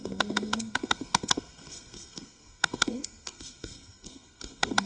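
Sharp computer clicks in three quick runs of several clicks a second while the on-screen view is being rotated. A short hummed voice sounds over the first run and again near the end.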